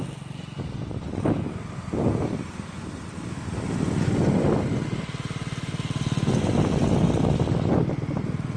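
Motorcycle engine running at road speed while riding, with wind buffeting the microphone in irregular gusts.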